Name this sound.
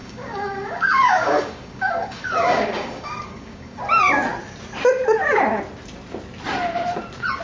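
puppy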